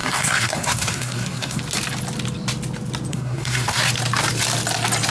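A Doberman's claws scratching and scrabbling on tree bark as she climbs the trunk: a quick run of sharp scrapes and clicks in the first second, a quieter stretch, then another flurry from about four seconds in.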